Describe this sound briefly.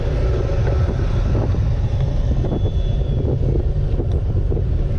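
Wind rushing over the microphone of a camera carried on a moving bicycle: a loud, steady, low rumble.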